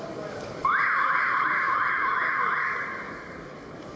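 A loud siren-like wail cutting in suddenly over arena crowd noise, sweeping up and down about three times a second for roughly two seconds before fading.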